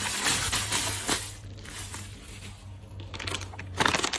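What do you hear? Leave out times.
A plastic bag of dog treats being crinkled and rustled by hand in irregular bursts.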